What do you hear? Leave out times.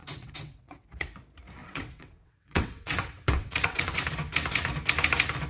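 Brother Deluxe 220 manual portable typewriter.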